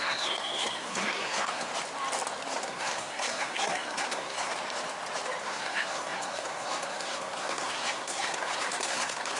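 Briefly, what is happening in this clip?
A horse's hoofbeats in soft sand arena footing, with indistinct voices in the background.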